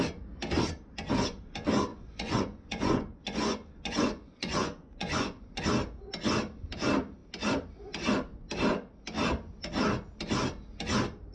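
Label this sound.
hand file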